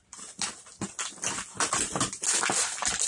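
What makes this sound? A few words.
plastic packaging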